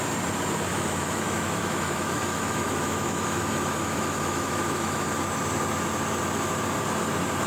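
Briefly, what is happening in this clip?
Dynamic WT9 ultralight's engine and propeller droning steadily in flight, heard from inside the closed cockpit, with wind noise over the canopy.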